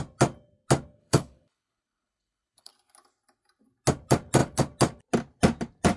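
Hammer tapping an oval, bent part of a Kawasaki GPZ900R's speedometer drive to knock it round: about five taps, a pause of a couple of seconds, then a quick run of taps at about four a second.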